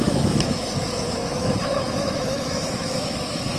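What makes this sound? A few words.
RC boat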